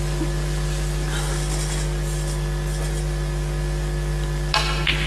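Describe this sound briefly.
A snooker shot.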